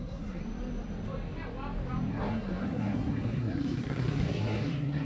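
Cabin noise of an electric shuttle bus on the move: a low rumble from the drive and road that gets louder from about halfway through, with people talking in the cabin.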